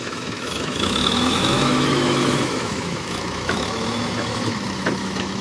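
Diesel engine of a Tata Hitachi Shinrai backhoe loader running while its front bucket is pushed into a pile of broken bricks. The engine gets louder and labours about one and a half seconds in, under the load of the scoop, then settles back.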